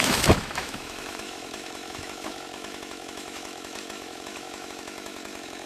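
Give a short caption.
Chainsaw felling a standing dead maple, its engine pitch wavering as it cuts under load.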